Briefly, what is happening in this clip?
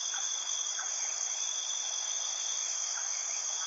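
A chorus of crickets and other insects, a continuous high-pitched trill that holds steady throughout.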